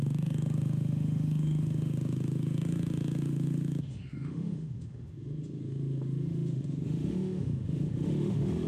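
ATV (quad bike) engine running as it is ridden along a dirt track, a steady hum at first. After a cut about four seconds in, it starts quieter and grows louder as the quad approaches.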